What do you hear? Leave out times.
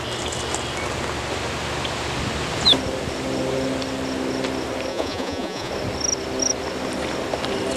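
Outdoor ambience.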